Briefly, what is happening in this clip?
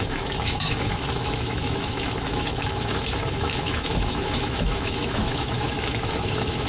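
Metal spoon stirring curry lamb in a stainless steel pot, scraping and clinking against the pot.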